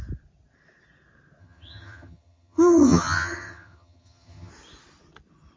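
A woman's voiced sigh about two and a half seconds in: one short, breathy exhale whose pitch falls steeply, the loudest thing here. Around it there is only faint outdoor quiet.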